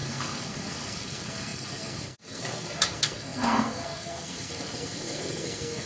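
Spiced pineapple slices sizzling steadily on a hot flat griddle. The sound cuts out for a moment about halfway through, then two sharp metal clicks come from a spoon against the griddle, followed by a brief louder flare of sizzling as butter goes onto the hot surface.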